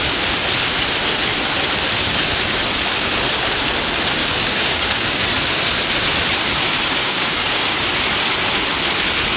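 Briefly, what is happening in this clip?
Heavy rain mixed with hail pouring down steadily in a dense, even hiss.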